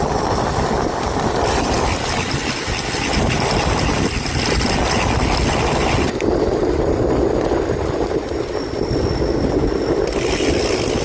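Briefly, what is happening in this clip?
Steady rushing noise of riding a bicycle: wind on the microphone and tyres rolling on the path.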